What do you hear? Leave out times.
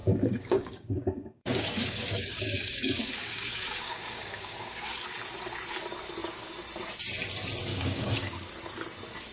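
Water swishing and splashing by hand inside a stainless steel pot.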